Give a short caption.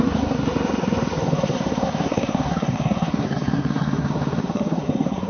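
Engine of a Norwood LumberMate LM29 portable bandsaw mill running steadily at cutting speed while the band blade saws along a beetle-kill pine cant.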